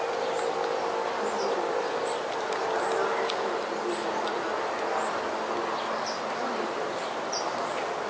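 A paper wasp chewing and scraping fibre from weathered wood with its mandibles to gather nest pulp: a steady faint rasping. A faint insect hum comes and goes through it.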